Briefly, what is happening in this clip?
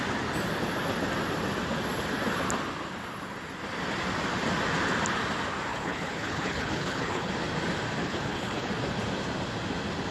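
Diesel locomotive's air horn sounding a short blast.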